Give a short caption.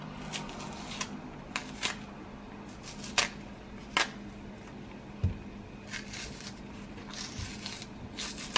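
A hard, unripe green plantain's peel being pried up and pulled off by hand: irregular crisp snaps and scrapes, a couple of dozen of them, over a faint steady hum.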